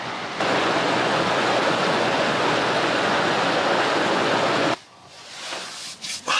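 Small rocky mountain stream rushing steadily over stones; the sound comes up about half a second in and cuts off abruptly about five seconds in. A short, loud noise follows near the end.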